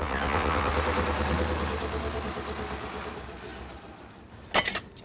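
A lorry driving past on a wet road: engine rumble and tyre hiss swell up and fade away over about four seconds. Then a few sharp knocks, the first about four and a half seconds in and the loudest.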